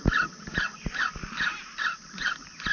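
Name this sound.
animal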